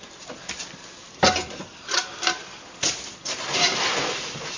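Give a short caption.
Rustling and scattered knocks and clinks as someone moves about on straw and handles things off camera.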